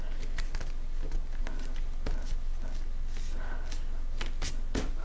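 Cardstock being pressed and handled on a cutting mat: soft paper rustling and brushing with scattered light clicks, and one sharper tap about five seconds in.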